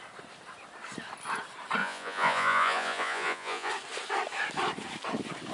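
Bernese mountain dogs play-fighting at close range, making dog noises, with a busy patch of short, irregular sounds that is loudest between about one and a half and three seconds in.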